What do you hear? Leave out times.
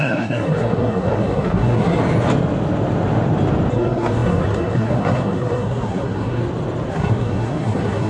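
Loaded double-stack intermodal well cars rolling past, their wheels clattering over and over on the joints of old jointed rail.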